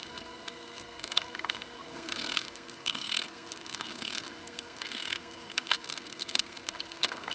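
Circuit boards and the plastic case of a handheld oscilloscope being handled during disassembly: scattered light clicks and taps, with a few short scraping rustles as the boards are worked free and lifted out.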